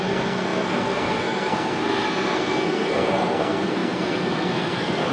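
Steady mechanical running noise from radio-controlled scale model trucks, with no single sudden event.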